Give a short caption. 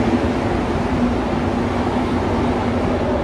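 Rubber-tyred Azur (MPM-10) metro train pulling out of the station.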